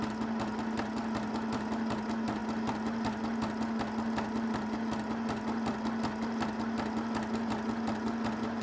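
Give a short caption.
Janome Sew Mini sewing machine running steadily while sewing a zigzag stitch through paper card: a constant motor hum with rapid, even needle clatter.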